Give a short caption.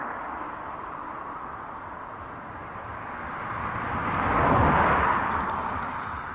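Two cars pass one after the other on the road, their tyre noise swelling and fading away.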